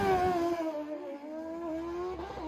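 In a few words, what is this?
motorcycle engine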